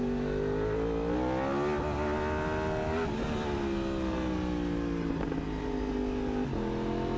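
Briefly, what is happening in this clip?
2018 Yamaha R1's inline-four engine running under way, its note rising and falling several times as the bike accelerates, shifts and eases off.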